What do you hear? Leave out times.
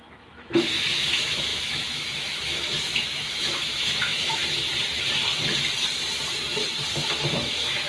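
Kitchen tap running.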